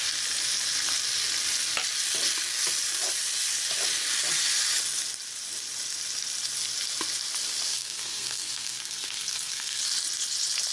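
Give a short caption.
Mushrooms sizzling in a miniature metal wok, stirred and scraped with a small wooden spatula, with many light clicks of the spatula on the pan.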